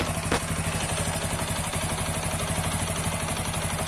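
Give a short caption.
TVS Apache RTR 160 4V's single-cylinder engine idling, with a steady rhythmic knocking from inside the engine. The owner suspects a fault but does not know whether it comes from the crankshaft, the tappets, the timing chain, the piston or the connecting rod.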